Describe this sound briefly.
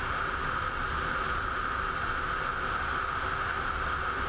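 Steady rush of wind over a helmet-mounted camera, mixed with the engine of a Ducati motorcycle cruising at an even speed.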